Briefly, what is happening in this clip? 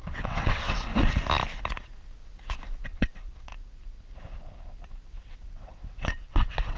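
Close rustling and scraping handling noise on a GoPro camera.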